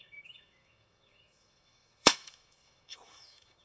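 A single shot from a Brocock Atomic XR .22 pre-charged pneumatic air pistol a little over two seconds in: one sharp crack. Birds chirp faintly just before it.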